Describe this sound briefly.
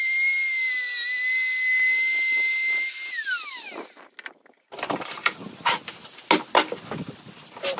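Electric handheld router mounted in a wooden jig.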